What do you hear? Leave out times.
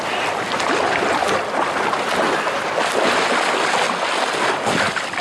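Choppy seawater sloshing and splashing close by.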